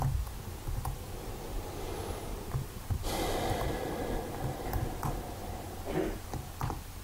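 A few faint, scattered clicks of computer keys as a line of text is edited, with a breath out near the middle.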